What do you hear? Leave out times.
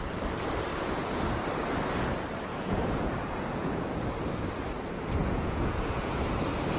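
Ocean surf washing and foaming over a shallow rocky reef, with wind buffeting the microphone.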